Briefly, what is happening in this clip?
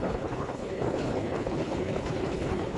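Train running along the track: a steady, continuous rumble of wheels on rails.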